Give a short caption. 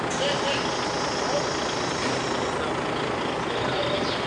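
DAF truck's diesel engine running steadily as it slowly reverses a long semi-trailer, with a few short hisses of air now and then.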